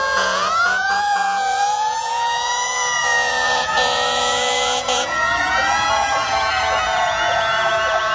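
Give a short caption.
Several fire-apparatus sirens sounding at once as the trucks pass.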